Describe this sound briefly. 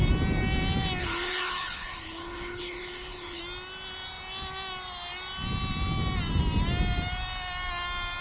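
Cox TD .010 glow engine running in flight on a small RC plane: a thin, high, steady buzz whose pitch dips and rises slightly as the plane manoeuvres. The engine is down on power, which the owner puts down to a worn piston and cylinder. Several gusts of low rumbling noise come and go over it.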